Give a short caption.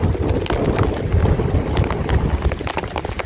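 Heavy tropical-storm rain pouring down, with many sharp ticks of drops striking close by. Gusting wind buffets the microphone in a low, rising-and-falling rumble.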